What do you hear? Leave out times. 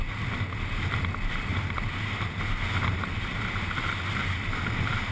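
Carrilana, an engineless gravity racing cart, speeding downhill: wind buffets the microphone over the steady rumble of its wheels on asphalt.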